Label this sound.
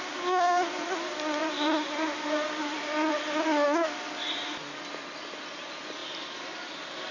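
insect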